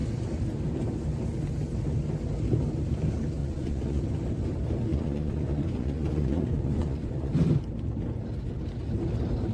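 Vehicle engine and tyre rumble heard from inside the cabin while driving on an unpaved dirt road, with a single louder thump from a bump about seven and a half seconds in.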